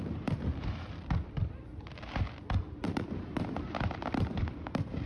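Fireworks display: aerial shells bursting overhead in a rapid, uneven run of more than a dozen sharp bangs and booms.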